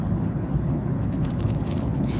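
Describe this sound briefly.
Steady airliner cabin noise of a Boeing 737-8 MAX in flight.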